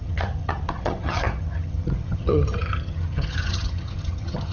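Tableware sounds at a breakfast table: several light clicks of cutlery against dishes, a short low sound about two seconds in, and a brief rustle a little later, over a steady electrical hum.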